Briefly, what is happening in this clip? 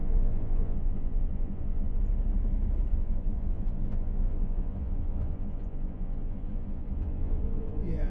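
Peterbilt 389 semi truck's diesel engine running slowly and idling, heard from inside the cab as a steady low drone.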